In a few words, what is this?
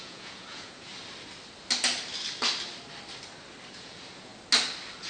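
crutches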